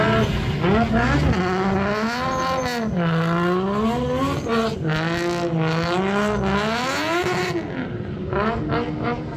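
Drift car engine revving, its pitch swinging up and down every second or two as the throttle is worked through a slide.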